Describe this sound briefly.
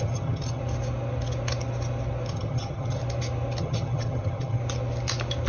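Scissors snipping paper: a run of small, irregular clicks.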